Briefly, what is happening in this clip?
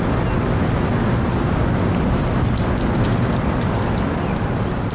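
Steady outdoor ambience of wind and distant low rumble.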